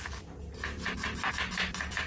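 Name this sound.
knife chopping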